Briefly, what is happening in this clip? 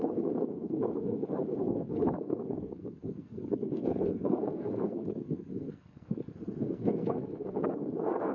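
Wind noise on the microphone throughout, over splashing and sloshing of water as people wade through shallow water and scoop with a basket.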